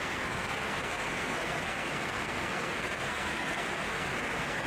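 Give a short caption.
Whitewater of the fast Beas River rushing over boulders, a steady loud rush with no breaks.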